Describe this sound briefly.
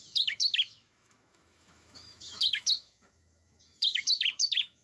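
Bar-winged prinia (ciblek) singing.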